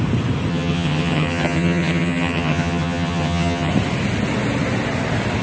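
Steady noise of road traffic on a busy city road, with wind rumbling on the microphone.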